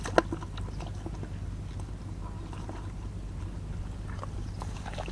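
Scattered small wet clicks and splashes from hands and caught fish moving in a plastic bucket of muddy water, with one sharp knock about half a second in, over a steady low wind rumble on the microphone.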